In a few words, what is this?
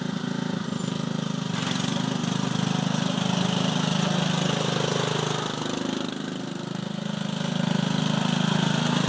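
mini dumper engine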